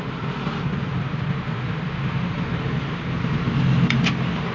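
Steady low rumble of an engine running, with two quick metal clinks about four seconds in as a car power window regulator's rail and motor bracket are handled.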